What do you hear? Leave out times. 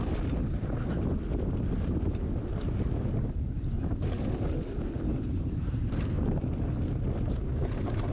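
Wind buffeting the microphone of a mountain bike riding fast down a dirt trail, with the tyres rolling over rough ground and the bike rattling over rocks in many short knocks.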